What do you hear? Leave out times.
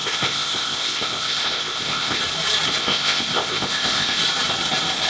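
Horizontal band sawmill cutting through a large timber, a steady, high-pitched rasping noise of the blade in the wood over the running machine, broken by three momentary dropouts.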